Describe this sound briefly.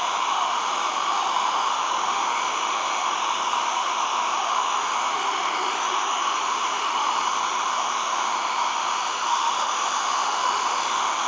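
Hair dryer running steadily: a constant rush of blown air with a faint steady tone under it, heating clear vinyl film so it can be stretched over a lens.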